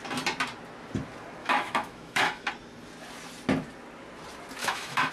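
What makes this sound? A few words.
kitchen sink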